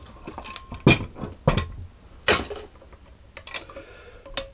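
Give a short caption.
Metal parts of a stripped small four-stroke engine knocking and clicking as they are handled, the piston on its connecting rod moving in the split crankcase. A few scattered clicks.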